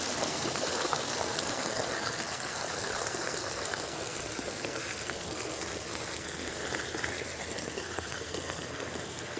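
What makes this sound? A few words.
flowing water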